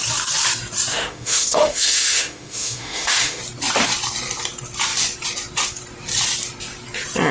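Fresh spinach leaves rustling and a portion scoop lightly tapping as the leaves are scooped and handled, in scattered short strokes over a faint steady hum.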